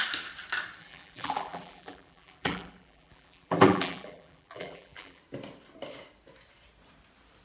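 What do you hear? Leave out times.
Kitchen handling sounds.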